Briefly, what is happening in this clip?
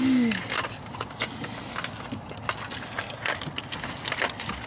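Scattered light clicks and taps as a model rocket's plastic nose cone and its metal hardware are handled and pushed into the body tube.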